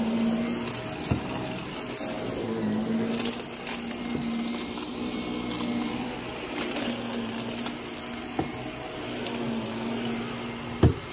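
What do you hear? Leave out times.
Upright vacuum cleaner running on carpet.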